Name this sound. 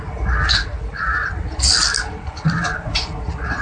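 crow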